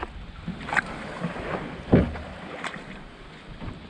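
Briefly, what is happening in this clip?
A canoe being paddled.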